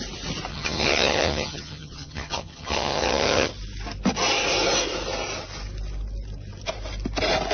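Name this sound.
frost scraping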